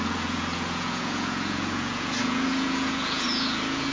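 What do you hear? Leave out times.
Quad bike (ATV) engine running at a steady drone, its note shifting a couple of times as it is driven.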